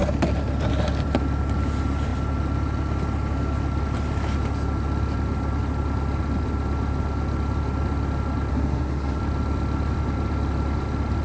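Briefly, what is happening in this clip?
Caterpillar C13 inline-six diesel of an MCI D4500CL coach idling, heard from on board as a steady low rumble.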